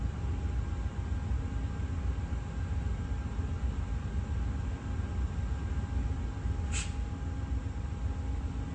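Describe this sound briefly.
Amtrak GE Genesis diesel locomotive idling with a steady engine rumble.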